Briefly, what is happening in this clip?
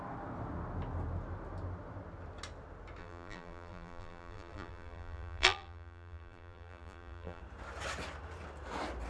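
Hand tools working a car's wheel bolts while the wheel is readied to come off.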